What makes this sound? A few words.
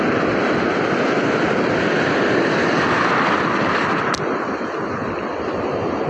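surf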